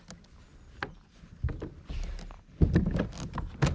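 Knocks and bumps on a fishing kayak's hull and fittings as the angler moves and handles gear, irregular, with the heaviest bumps about three seconds in and again near the end.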